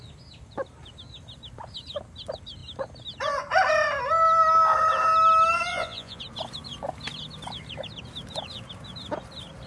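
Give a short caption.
Newly hatched chicks peeping constantly in high, rapid cheeps while the brooding hen gives short runs of clucks.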